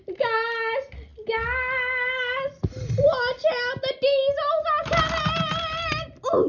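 A child singing a string of long held notes, several of them wavering in pitch, as a dramatic tune.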